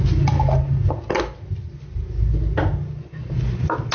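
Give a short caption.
Kitchen utensils and containers being handled: a series of sharp clicks and clinks.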